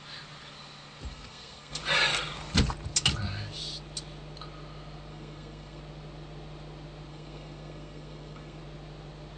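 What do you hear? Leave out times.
Steady low hum of a car engine idling, heard inside the cabin.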